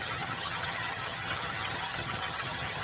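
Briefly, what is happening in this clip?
Baby octopus, garlic and onion sizzling in sweet chili sauce in a nonstick wok: a steady hiss with small scattered crackles.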